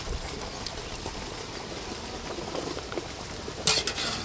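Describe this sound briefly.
Blanched cauliflower florets tipped from a metal strainer onto a steel plate: soft knocks.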